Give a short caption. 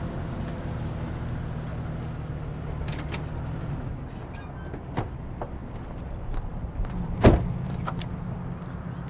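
A parked SUV's engine idling with a steady low hum.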